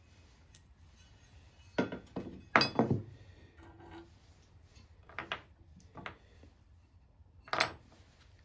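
Clinks and knocks of cast-iron school desk seat hinge parts being handled, metal striking metal and wood, about seven sharp hits with the loudest cluster between one and a half and three and a half seconds in and another near the end.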